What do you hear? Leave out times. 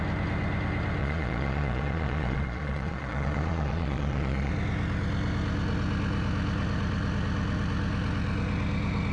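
Chevy 6.5L V8 turbo-diesel idling steadily with an even low beat, still cold after a −8 °F cold start, heard close to the tailpipe.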